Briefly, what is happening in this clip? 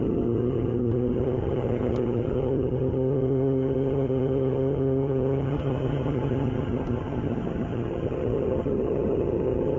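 Kawasaki ZX-10R inline-four engine through an SC Project CRT aftermarket exhaust, pulling hard while riding: the revs climb and fall back repeatedly as it works through the gears.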